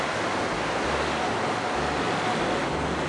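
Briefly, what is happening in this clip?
Steady rush of wind and water noise aboard a motorboat under way, with irregular low rumbling underneath.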